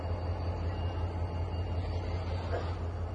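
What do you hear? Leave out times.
Diesel locomotive engine idling close by with a steady low throb.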